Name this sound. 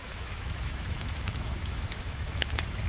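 rain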